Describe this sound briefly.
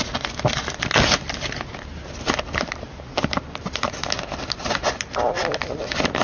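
Clear soft plastic card sleeve crinkling as a trading card in it is handled: a string of irregular sharp crinkles and rustles.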